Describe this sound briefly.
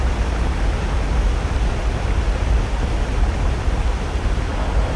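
Waterfall pouring down heavily, heard from right under the falling water: a steady, loud rush with a deep rumble.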